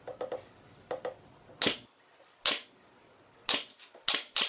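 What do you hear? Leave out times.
SOYI pneumatic nail gun firing nails into MDF panels.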